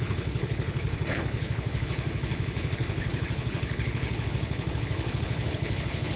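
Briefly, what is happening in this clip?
Motorcycle engine running steadily while riding, with a fast, even pulse and no change in pace.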